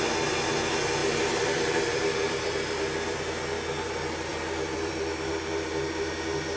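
Belt-driven spindle and VFD-driven motor of a CNC-converted Grizzly G0704 benchtop mill running at about 5,000 rpm: a steady whir with a constant hum.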